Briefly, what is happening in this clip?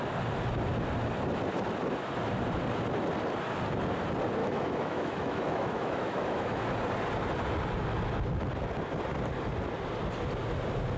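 Steady low rumble of a large car ferry's engines and funnel on the open deck, with wind buffeting the microphone.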